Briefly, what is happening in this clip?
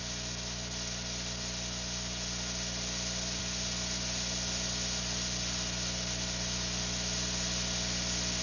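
Steady hiss with a low electrical hum from an old analogue home-video recording.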